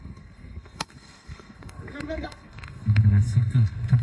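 A single sharp crack of a cricket bat striking a tennis ball about a second in, followed by voices near the end.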